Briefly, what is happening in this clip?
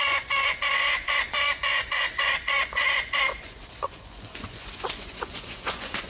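Red junglefowl calling: clucking notes.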